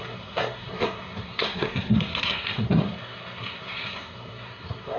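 Newborn puppies suckling at their mother's teats: irregular soft wet clicks and smacks. A few louder thumps come about two and three seconds in, and a sharp knock comes near the end.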